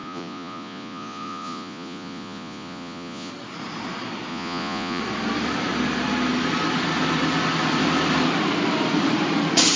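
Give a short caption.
Peterbilt automated side-loader garbage truck running, its engine fading as it moves off.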